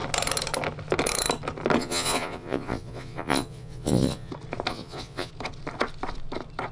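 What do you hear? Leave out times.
Half-inch socket ratchet clicking in quick runs as it turns the nuts off the toilet's floor bolts.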